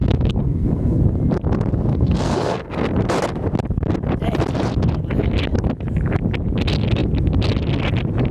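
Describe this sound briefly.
Strong wind blowing across the microphone: a loud, continuous rumble with uneven gusts of hiss surging over it.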